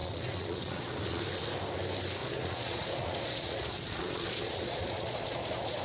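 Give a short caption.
A stream of water splashing steadily onto a soaked shag rug and tile floor, rinsing out soap foam.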